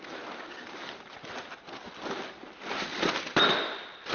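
Cardboard shipping box being unpacked: packing paper rustling and crinkling as it is pulled out, with two sharp cardboard knocks near the end as the box is handled.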